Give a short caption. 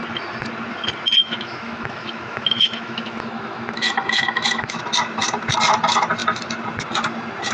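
Steel parts of a hydraulic drive motor clinking and clattering as they are handled and set together.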